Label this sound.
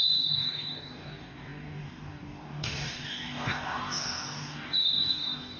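volleyball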